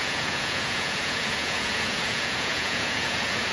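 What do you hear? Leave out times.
Heavy rain pouring down steadily, an even hiss with no let-up.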